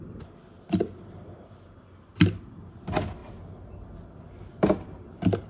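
About seven short, sharp taps and scratches on a corrugated cardboard box, irregularly spaced: a finger poking at the box beside a hole in it.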